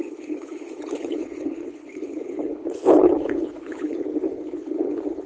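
Water sloshing and gurgling against the hull of a small boat, steady throughout, with one brief, louder noise about two and a half seconds in.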